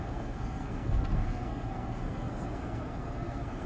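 Wind rumbling on the microphone while moving at speed: a steady low noise with a brief louder gust about a second in.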